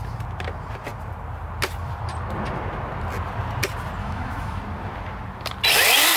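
Skil PWR CORE 20-volt brushless chainsaw briefly triggered about five and a half seconds in: a short, loud whir of about half a second that starts and stops abruptly. A few sharp handling clicks come before it.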